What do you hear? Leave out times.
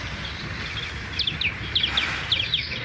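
Small birds chirping.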